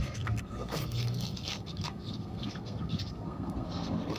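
Orange peel being pulled off the fruit by gloved hands: soft tearing and scraping with scattered small clicks.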